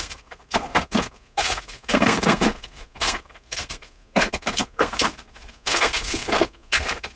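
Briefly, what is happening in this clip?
Rustling and clatter of frozen food packages and plastic bins being handled and arranged in a pull-out freezer drawer, coming in irregular stops and starts.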